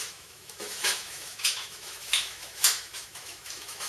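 Handling noises: short rustles and clicks of things being moved and set down, about six in four seconds and irregularly spaced, the sharpest near three seconds in.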